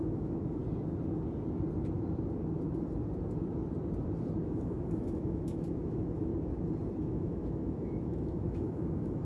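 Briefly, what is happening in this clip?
Steady in-flight cabin noise of an Airbus A320 airliner: the even roar of its jet engines and the rushing airflow, with a low hum and a few faint clicks.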